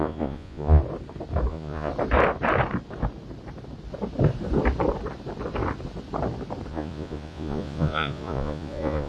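Wind buffeting the microphone of a phone filming from a moving vehicle, a rough, uneven rush strongest in the low end, with people's voices calling out over it and a short pitched call about seven and a half seconds in.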